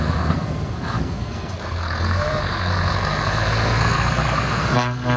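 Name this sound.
truck engine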